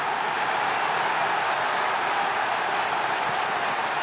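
Stadium crowd cheering a home goal just scored, a loud, steady wall of noise.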